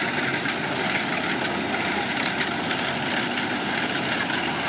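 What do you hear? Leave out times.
Kubota DC-105X rice combine harvester running steadily under load while cutting and threshing: a diesel engine hum under the constant rattle and whir of the cutter and threshing drum.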